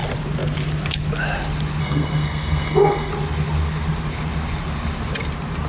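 Steady low hum of the boat's electric trolling motor, with a sharp click just under a second in and a single short dog bark a little after halfway.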